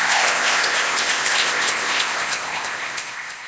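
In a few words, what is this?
applause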